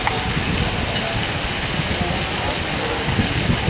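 Steady outdoor background noise with an uneven low rumble, and faint distant voices.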